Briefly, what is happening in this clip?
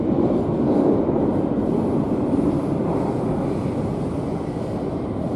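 Madrid Metro 8000-series train heard from inside the car as it pulls away and gathers speed.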